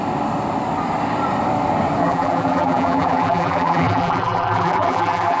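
A train running past on the line: a steady rush and rumble that slowly grows louder, with a low hum coming in about two and a half seconds in.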